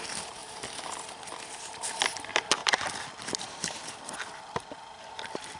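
Dry pine needles and twigs crackling and snapping as someone moves and crouches in the forest litter: a scatter of sharp clicks, thickest about two to three seconds in.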